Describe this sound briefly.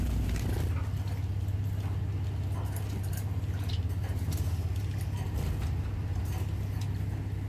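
Small electric pet drinking fountain running: its pump hums steadily while water trickles down from the spout into the bowl.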